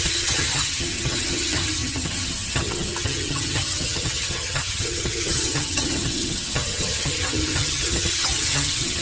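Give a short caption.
Chicken, carrots and potatoes sizzling in curry sauce in a stainless steel wok, stirred and turned with a spatula that scrapes and clicks against the pan again and again.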